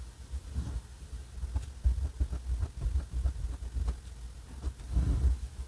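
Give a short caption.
Vintage Pelikan 140 fountain pen's flexible nib scratching across paper as a cursive word is written: faint, irregular strokes over a low steady rumble.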